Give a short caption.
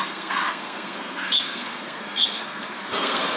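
A squirrel calling from farther off.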